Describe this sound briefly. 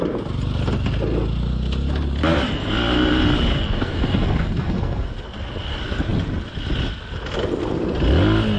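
Off-road motorcycle engines revving in repeated bursts, the pitch climbing and falling several times over a steady low rumble.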